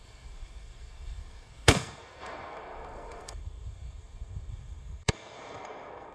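Two sharp rifle cracks from a modified SKS firing 7.62x39: the first, about two seconds in, is very loud and followed by an echo that dies away over about a second and a half; a second, quieter crack comes about three and a half seconds later.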